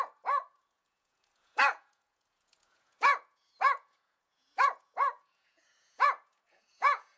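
A small long-haired black-and-tan dog barking up at the person, nine short high-pitched yaps, mostly in quick pairs with pauses of about a second between them.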